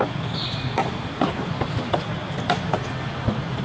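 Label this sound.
clicks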